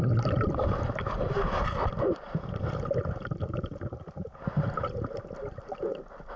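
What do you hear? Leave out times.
Water sloshing and gurgling around a camera held at and under the surface, heard muffled while it is submerged, coming and going in irregular surges.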